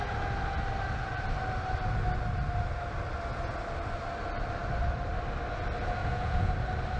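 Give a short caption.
Electric skateboard cruising on direct-drive hub motors: a steady motor whine that drifts slightly in pitch with speed, under heavy wind buffeting on the microphone.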